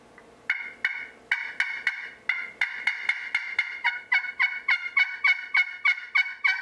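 Slate pot turkey call played with a wooden striker, freshly conditioned with green Scotch-Brite: a long run of hen-turkey yelps starting about half a second in, quickening slightly toward the end.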